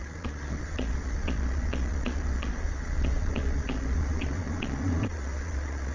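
Apple Pencil's plastic tip tapping and stroking on an iPad's glass screen: irregular sharp taps, about two a second, over a low rumble that drops away about five and a half seconds in.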